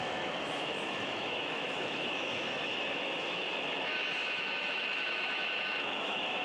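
Sound decoder of an HO-scale B23-7 model diesel locomotive playing a steady diesel running sound through its small speaker. About three and a half seconds in, a multi-note horn starts and holds for nearly three seconds.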